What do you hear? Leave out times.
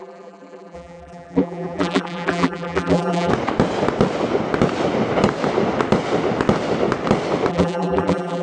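Consumer firework cakes (multi-shot aerial repeaters) firing.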